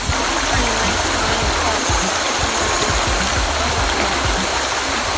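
Shallow stream rushing steadily over a rocky bed, an even water noise.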